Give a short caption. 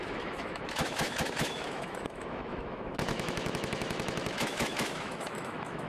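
Repeated bursts of automatic fire from belt-fed crew-served weapons, a bipod-mounted light machine gun and a vehicle-mounted Mk 19 40 mm automatic grenade launcher.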